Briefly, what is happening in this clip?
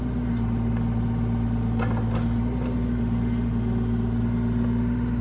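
A 2008 New Holland E27.2C mini excavator's engine running steadily, its note shifting slightly as the machine works.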